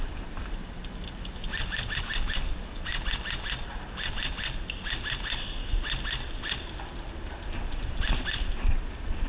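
Short bursts of airsoft electric gun fire: rapid sharp clicking shots in groups of four or five, repeated about six times.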